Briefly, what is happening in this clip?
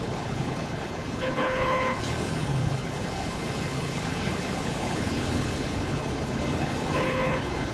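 Dense city street traffic: the steady noise of cars, taxis and buses idling and moving through an intersection.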